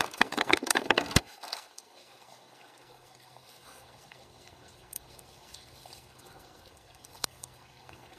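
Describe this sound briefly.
Crackling and rustling of a thin clear plastic plant saucer as black electrical tape is wrapped over its seam, in three short bursts.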